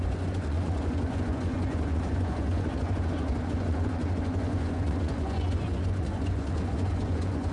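ATV (quad bike) engines running close by: a loud, steady low engine rumble.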